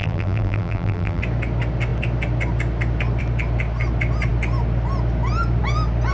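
Young American Bully puppies whimpering: a rapid run of short, high squeaks, about five or six a second, then rising-and-falling whines in the last couple of seconds.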